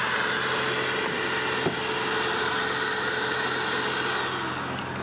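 A vacuum cleaner running steadily with a constant whine. Near the end its pitch starts to fall as the motor slows.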